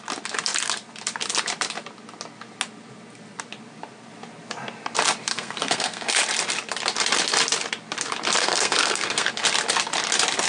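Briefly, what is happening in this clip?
Crinkly plastic anti-static bag being handled and unwrapped from around a graphics card.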